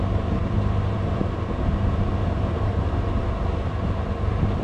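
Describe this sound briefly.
Small plane's engine droning steadily, heard from inside the cabin as the plane taxis.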